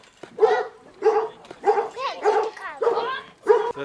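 Playground seesaw squeaking at its pivot as it rocks up and down: a run of short, same-pitched squeaks, about one every 0.6 s.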